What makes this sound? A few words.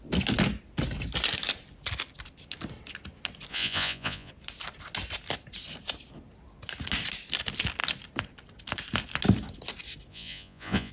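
foil wrapper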